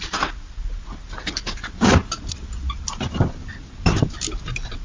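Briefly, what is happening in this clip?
Ratcheting wrench clicking as it works a bolt on a Toyota Hilux D4D turbocharger's turbine housing.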